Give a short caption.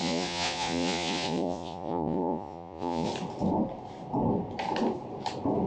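Inside a moving Saphir Odoriko train car.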